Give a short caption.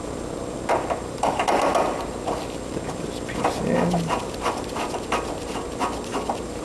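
Metal hydraulic quick-coupler fittings on a Cat skid steer being turned and threaded by a gloved hand.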